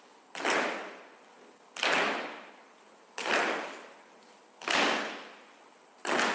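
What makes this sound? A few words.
footsteps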